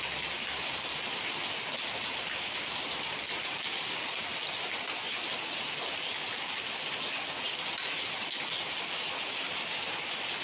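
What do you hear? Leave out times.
Curry paste frying in coconut milk in a wok: a steady sizzle with fine crackling as it is stirred with a spatula, cooked until the coconut milk splits and releases its oil.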